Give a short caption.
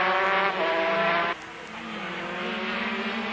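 A pack of 125 cc two-stroke racing motorcycles (Yamaha TZ125 and Honda RS125) running at high revs, the engine pitch sliding up and down through the corners.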